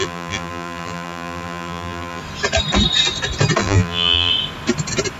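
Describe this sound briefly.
Computer keyboard typing.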